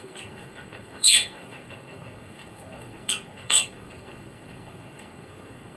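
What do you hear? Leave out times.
Lovebird giving short shrill chirps, five in all.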